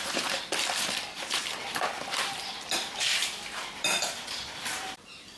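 Hands squishing and turning chicken feet in a wet marinade in a ceramic bowl: wet squelching with irregular clicks and knocks of the feet against the bowl. It stops suddenly about four and a half seconds in.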